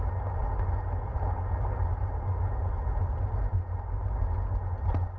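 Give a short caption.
Riding noise picked up by a handlebar-mounted GoPro on a moving bicycle: a steady low rumble of wind and road vibration, with scattered clicks and knocks from bumps in the path.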